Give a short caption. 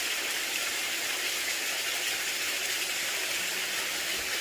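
Steady rushing of flowing water from a stream, an even hiss without change.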